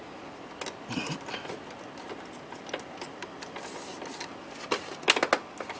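Parts of an IBM ProPrinter III dot-matrix printer's open carriage mechanism handled by hand: scattered light plastic-and-metal clicks and rattles, with a few sharper knocks about five seconds in and near the end.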